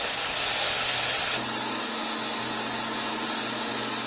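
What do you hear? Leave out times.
Hamilton Beach Professional mixer grinder motor running at high speed, grinding dried turmeric pieces to powder in the jar: a loud, dense whir.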